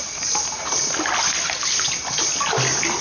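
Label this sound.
raft pole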